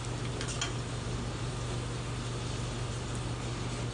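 Steady low machine hum of the room, with a single short click a little under a second in.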